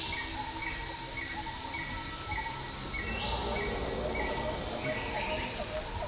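Forest ambience: birds calling, one repeating a short high note a little under twice a second, with other chirps, over a steady high insect drone.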